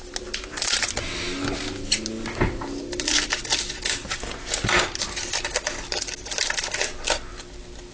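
Foil wrapper of a 2007 Topps football trading-card pack crinkling and crackling as it is handled and torn open, with one sharp crackle about five seconds in.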